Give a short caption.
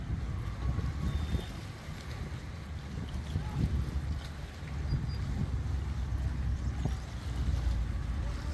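Wind buffeting an outdoor microphone, an uneven low rumble that rises and falls throughout, with faint voices in the distance.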